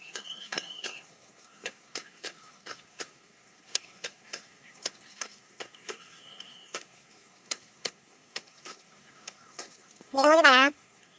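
A metal garden hoe chopping into dry soil between rows of young corn: short, sharp strikes, about two a second. Near the end a loud, wavering cry cuts in over the hoeing.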